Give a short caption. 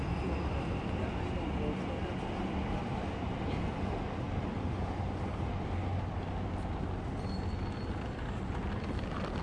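City street traffic: vehicle engines and tyres running by.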